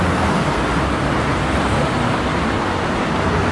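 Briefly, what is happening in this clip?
Steady city road traffic noise: cars passing on a busy street.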